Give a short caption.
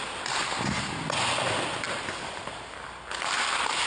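Hockey skate blades scraping and carving across rink ice, in two long stretches, with several sharp clacks of stick and puck.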